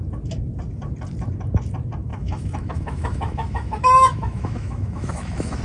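Chickens clucking in quick, steady runs of short clucks, with one loud, short squawk about four seconds in.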